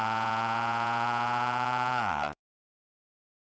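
A man's shouting voice held on one low note, the stretched-out end of an angry shout. It holds steady, then slides down in pitch and cuts off abruptly about two seconds in.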